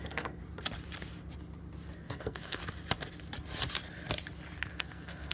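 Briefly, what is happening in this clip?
Paper instruction leaflet being unfolded and handled, with scattered crinkles and soft taps over a faint low hum.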